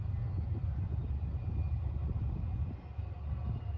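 Freight train of container-stack well cars rolling past, a steady loud rumble of wheels on rail with a faint high steady ring above it.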